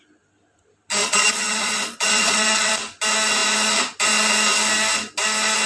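Homemade vibrating-contact high-voltage inverter buzzing loudly as it drives a lamp load, the platinum contact points chattering with the transformer. The buzz starts about half a second in and runs on with four brief breaks.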